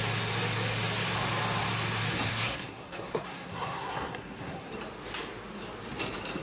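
A steady machine hum that cuts off suddenly about two seconds in. After it come a sharp click and a few lighter clicks and knocks from a hand-lever B22 punching press as it is loaded and worked.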